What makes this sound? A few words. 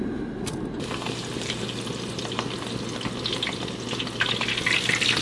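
frying pan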